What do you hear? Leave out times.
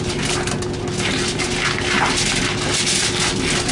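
Aluminium foil crinkling and rustling under gloved hands as the membrane is worked off a rack of raw pork ribs.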